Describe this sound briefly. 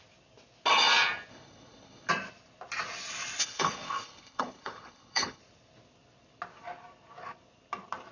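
A large metal spoon stirring and scraping in an enamelled pot of simmering rice and chicken, with clanks and knocks against the pot.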